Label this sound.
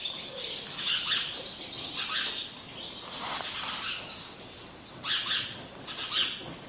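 bird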